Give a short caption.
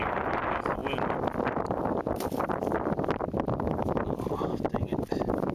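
Wind buffeting the camera's microphone, loud and continuous with irregular gusty thumps.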